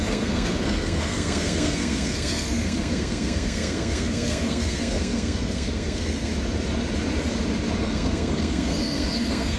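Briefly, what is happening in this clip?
Freight cars of a manifest train rolling past at steady speed: a continuous rumble and clatter of steel wheels over the rails, with short high-pitched wheel squeals now and then.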